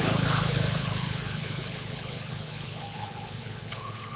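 A low, steady engine-like hum, loudest in the first second and slowly fading. Two short, thin whistle-like calls come near the end.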